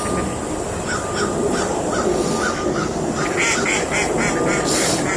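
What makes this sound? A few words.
goose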